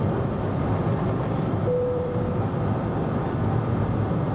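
Steady engine and airflow noise of an Airbus A320 heard inside the cabin from a window seat during the climb after takeoff. A short steady tone sounds for under a second about two seconds in.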